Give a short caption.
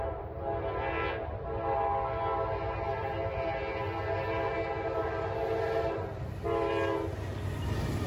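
Diesel locomotive air horn, the NYC 1066 heritage unit, sounding a multi-note chord in a long blast with brief breaks.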